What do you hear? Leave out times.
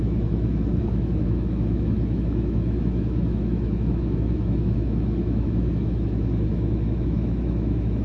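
Steady low rumble of background noise.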